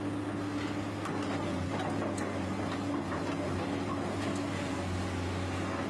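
Komatsu PC210 tracked excavator's diesel engine running steadily, with scattered clanks from the machine as it shifts on its tracks over gravel.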